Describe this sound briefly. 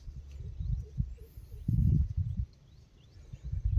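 Gusty low rumble of wind buffeting the microphone, coming and going in waves.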